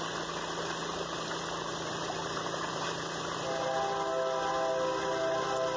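Small dredge pump engine running steadily, with water rushing and churning through a homemade mini crash box sluice. About three and a half seconds in, a distant train horn starts a long, steady chord over it.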